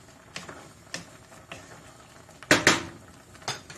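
Glass pot lid with a metal rim being handled and set onto a cooking pot: a few light clicks, then two sharp clacks close together a little under three seconds in, and another couple of knocks near the end.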